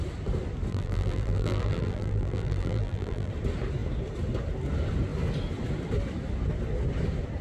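Steady low rumble of wind buffeting the microphone, with distant city traffic underneath.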